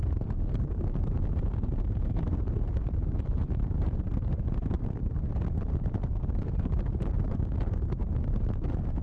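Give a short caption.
Loud, steady wind buffeting the microphone of a camera on a moving motorcycle at road speed, with the motorcycle's engine and tyre noise blended in underneath.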